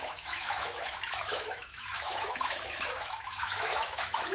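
Water in a bathtub splashing and sloshing in uneven surges as it is churned into waves.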